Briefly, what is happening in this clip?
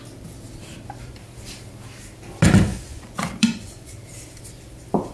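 A dozen or so short, separate clicks and knocks of a kitchen robot's plastic lid and measuring cup being handled on its stainless steel bowl.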